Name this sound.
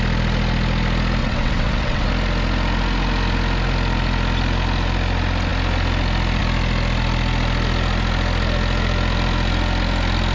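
tractor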